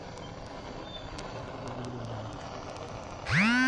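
A steady background hiss, then, about three and a half seconds in, a loud horn-like tone that swoops up in pitch and holds on one steady note.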